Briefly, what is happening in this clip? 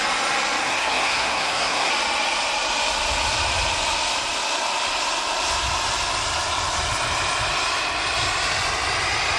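Turbine engine of a radio-controlled Kaman K-MAX scale model helicopter whining steadily while it hovers with a sling load.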